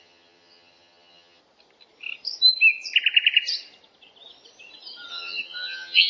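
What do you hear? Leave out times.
A songbird singing about eight short high-pitched phrases with brief pauses between them, each phrase built around a fast trill.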